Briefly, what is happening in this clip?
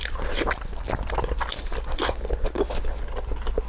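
Close-miked eating sounds of a person biting and chewing glazed pork.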